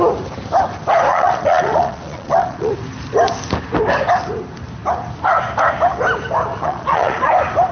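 Dogs barking and yipping in quick, short bursts while they play. There is a single knock near the end.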